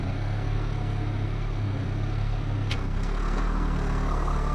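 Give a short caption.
Diesel engine of a New Holland TT4.65 tractor running steadily under load while it pulls a mounted plough, heard from inside the cab. A few faint sharp clicks come through.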